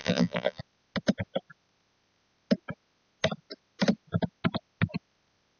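Computer keyboard typing: irregular keystroke clicks in quick runs, with a pause of about a second around two seconds in.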